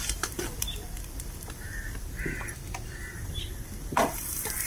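Light clicks and knocks of utensils being handled by a wood-fired clay stove, with a few short bird calls in the background and one sharp, loud knock about four seconds in.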